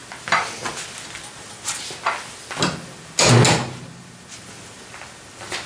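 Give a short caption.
Tire and rim knocking and clicking against the tire changer as the tire is handled.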